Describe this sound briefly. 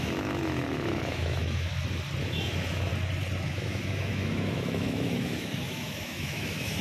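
Distant airliner engines giving a steady low drone, under an even hiss of wind and rain on the microphone.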